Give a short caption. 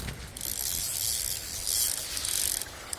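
Fishing reel being cranked against a hooked fish, its gears giving a ratcheting whir that runs in spells.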